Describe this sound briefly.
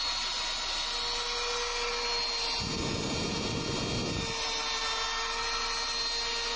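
Motor of a handheld mini 2-in-1 cordless vacuum cleaner switched on, spinning up quickly to a steady high-pitched whine.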